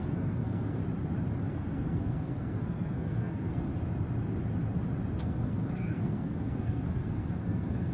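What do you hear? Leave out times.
Steady, even rumble of a jet airliner's cabin in flight, from the engines and the air rushing past the fuselage, heard from a window seat beside the engine.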